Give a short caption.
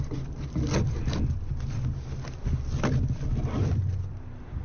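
Packaging of a new brake part being cut and pulled open by hand: a few short rustles and scrapes.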